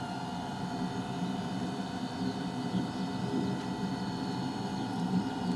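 Model jet turbine running steadily at idle: an even, high whine over a low rumble.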